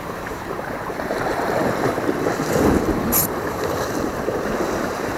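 Sea waves washing against shoreline rocks, with wind on the microphone; the wash swells about one and a half to two and a half seconds in, with a brief high hiss shortly after.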